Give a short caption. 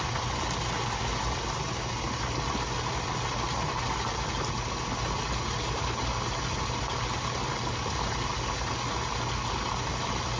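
Koi splashing and slurping at the pond surface as they feed on floating pellets, over a steady low hum.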